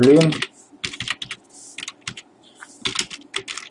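Typing on a computer keyboard: quick, irregular keystrokes in short runs, after a brief spoken word at the start.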